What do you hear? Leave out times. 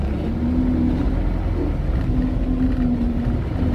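Truck engine running as heard inside the cab while the truck rolls slowly forward: a steady low rumble whose pitch wavers a little.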